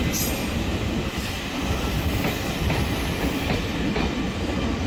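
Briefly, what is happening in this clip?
Taiwan Railways E400-class electric locomotive hauling a rake of passenger coaches into a station. High wheel squeals are heard as it approaches.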